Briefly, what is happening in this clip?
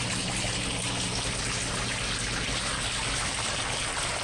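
Clear mountain valley water flowing and trickling steadily.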